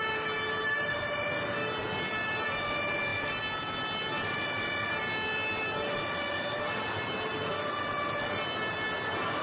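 Several German two-tone emergency-vehicle sirens (Martinshorn) sounding at once and out of step with each other, their alternating pitches overlapping. Under them is a steady hiss of heavy rain.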